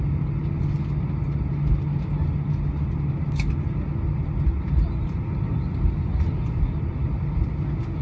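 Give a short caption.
Cabin noise of an Airbus A320-214 taxiing, heard from a window seat beside the wing: the CFM56 engines run steadily at low power with a steady low hum, and sharp clicks come now and then.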